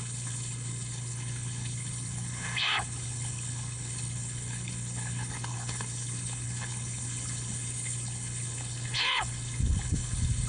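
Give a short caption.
Leopard frog giving distress screams while seized and being swallowed by a ribbon snake.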